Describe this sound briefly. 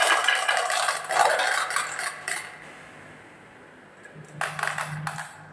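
Glass marbles rolling and clattering down a HABA wooden zigzag marble run, clicking against the wood and against each other.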